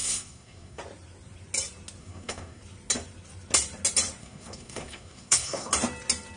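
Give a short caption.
A spatula scraping and clacking against a steel kadai as chopped coconut is stirred while frying in oil and ghee, over a low sizzle.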